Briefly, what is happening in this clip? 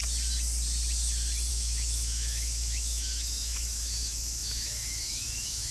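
A steady chorus of cicadas, a continuous high buzz that holds without pause, over a low steady rumble.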